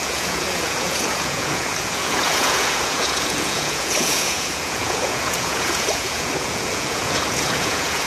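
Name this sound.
waves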